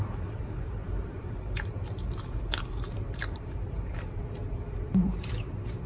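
Crunchy bites and chewing on a fried Korean mozzarella cheese corn dog, its crisp coating crackling in short bursts. A soft low thump about four and a half seconds in is the loudest sound.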